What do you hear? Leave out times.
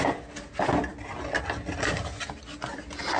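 Cardboard packaging inserts being pulled and shifted inside a box: rustling and scraping with irregular sharp knocks and clatters.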